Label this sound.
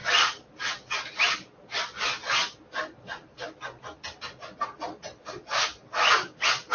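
palette knife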